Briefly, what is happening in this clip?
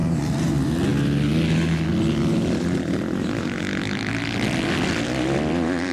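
Motocross dirt bike engines revving hard on a race track, the pitch rising and falling again and again as riders open and close the throttle through corners and jumps.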